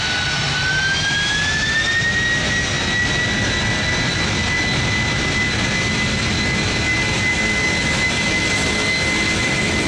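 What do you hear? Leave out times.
Boeing 747-400F freighter's four jet engines whining steadily.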